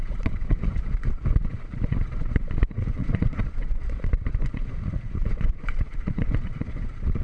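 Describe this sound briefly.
Mountain bike (a Giant Trance X3) riding fast over a rocky, gravelly dirt trail, heard from a chest-mounted GoPro: continuous wind rumble on the microphone with a constant clatter of knocks and rattles from tyres and bike over stones.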